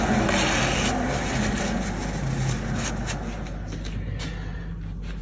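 Metal lathe spinning down after being switched off: its running noise fades over about four seconds to a faint steady hum. A sharp knock comes at the very start, with light rubbing and a few clicks after it.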